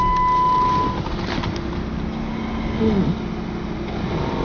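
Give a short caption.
Recovery winching of a stuck Jeep.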